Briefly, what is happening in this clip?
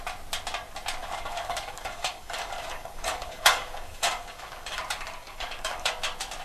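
Hands pressing and shifting a bundle of wires in black plastic split wire loom against the sheet-metal housing of a fluorescent light fixture: irregular clicks, crackles and rattles.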